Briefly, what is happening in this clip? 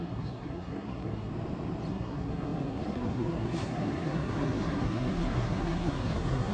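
Diesel semi truck pulling a B-train of pneumatic bulk tanker trailers moves off and approaches.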